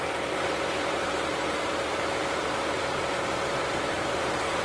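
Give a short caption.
Richpeace 20-head flat embroidery machine running at 1200 RPM.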